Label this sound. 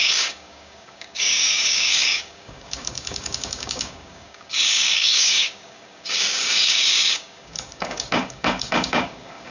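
spray can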